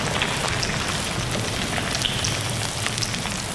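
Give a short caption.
Steady, dense rain-like hiss and crackle with scattered faint ticks, an ambient sound-design texture.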